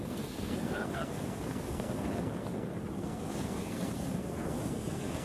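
Surf breaking and washing over a shallow sandy beach, a steady rushing wash with wind buffeting the microphone.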